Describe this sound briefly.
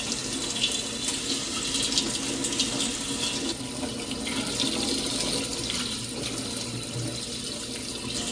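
Kitchen tap running onto a long metal gas-fire part held over a stainless steel sink, a steady rush and splash of water.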